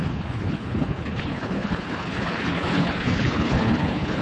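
Strong wind buffeting the microphone over the low running of a tuk-tuk's small engine, which is working hard at low speed up a hill into a headwind.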